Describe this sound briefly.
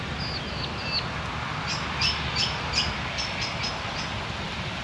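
A bird calling over steady rushing background noise.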